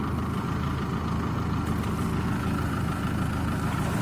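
Diesel engine of farm machinery idling steadily, a constant even rumble with no change in speed.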